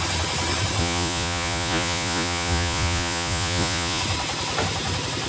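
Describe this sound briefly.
Engine-driven sawmill saw ripping mahogany boards, a steady mechanical whine and hiss over the engine's run.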